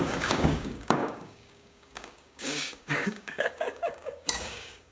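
Small steel pry bar knocking and scraping against a railroad spike's head and the steel tie plate, in an uneven series of clanks and scrapes as it is worked to lever the spike out of a wooden tie. The spike is pounded in too tightly and does not come out.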